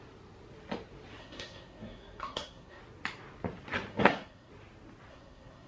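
Makeup bottles and containers being picked up and set down: a run of about eight light clicks and knocks, the loudest about three and a half seconds in.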